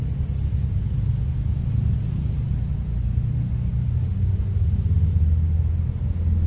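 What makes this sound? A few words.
rumble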